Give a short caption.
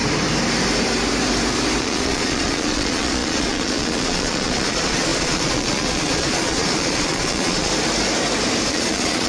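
Paccar MX13 inline-six diesel engine running steadily at idle on a test stand, just after starting.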